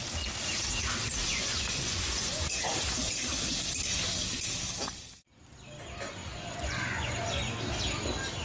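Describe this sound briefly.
Scattered clicks and knocks of firewood sticks and metal utensils at a wood-fired clay stove.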